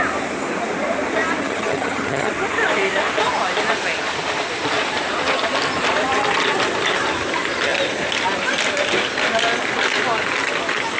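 Indistinct chatter of people over a steady hiss, with a run of sharp knocks through the second half that fit footsteps on wooden bridge planks.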